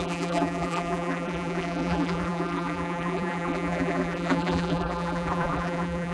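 Steady rumble of road traffic passing on a highway, with a few faint clicks.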